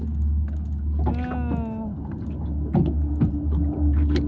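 Light, scattered clicks from a spinning reel and rod being handled over a constant low rumble. A brief pitched hum comes about a second in, and a steady low hum starts about three seconds in.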